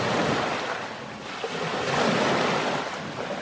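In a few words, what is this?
waves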